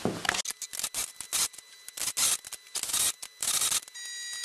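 Scissors snipping through fabric in a quick run of cuts, then a brief high steady tone near the end.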